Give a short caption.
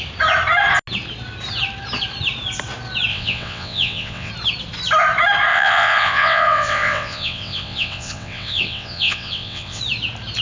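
A rooster crowing.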